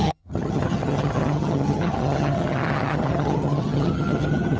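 Emergency vehicle siren wailing: one slow, long fall in pitch, a rise, and the start of another fall, over dense street and crowd noise. The sound drops out for a split second just after the start.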